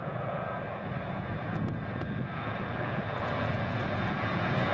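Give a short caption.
Airbus A320-200 jet engines at takeoff power as the airliner lifts off and climbs past.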